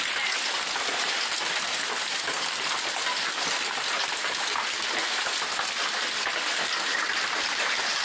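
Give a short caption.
Heavy rain mixed with hail pouring down: a loud, steady hiss dotted all through with many small sharp ticks of hailstones striking.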